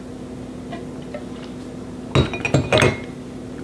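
Glassware of a champagne bong, a glass flute and glass tube, clinking against each other and the stand as it is set down: a quick cluster of sharp, ringing clinks about two and a half seconds in, after quiet.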